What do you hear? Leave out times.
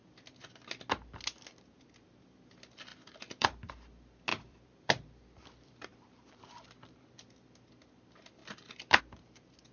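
Trading cards and plastic card sleeves and holders being handled on a table: irregular soft clicks, taps and crinkles.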